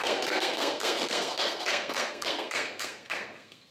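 Hand clapping, distinct even claps about three to four a second, fading away near the end.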